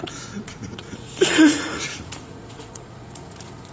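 Riding lawnmower engine running steadily in the distance, heard as a low hum under scattered clicks and rustles of the phone being handled. A short loud rush of noise comes about one and a half seconds in.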